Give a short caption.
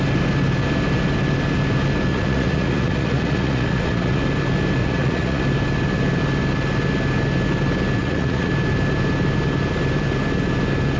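Helicopter engine and rotor noise heard from inside the cabin in flight.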